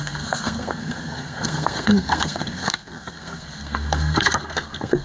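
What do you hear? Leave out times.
Glossy paper catalog being handled: pages rustling and scattered small taps and clicks as the booklet is lifted and moved.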